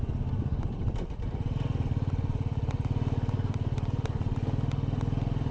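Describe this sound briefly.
Royal Enfield Classic's single-cylinder engine running steadily as the motorcycle rides over a rocky dirt track. Loose stones crunch and click under the tyres throughout.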